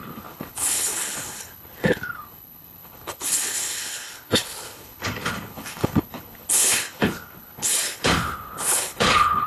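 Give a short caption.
Metal weight plates and the steel frame of a home bench's leg attachment clanking with each rep, many of the knocks leaving a short metallic ring.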